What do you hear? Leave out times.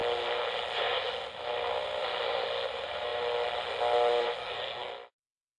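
Old-time radio sound, narrow in range like an AM receiver.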